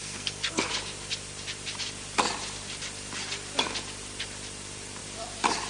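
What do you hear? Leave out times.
Tennis ball hit back and forth in a baseline rally on a clay court.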